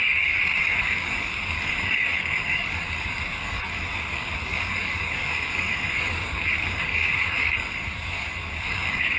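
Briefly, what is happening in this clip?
Airflow rushing over the camera microphone of a paraglider in flight.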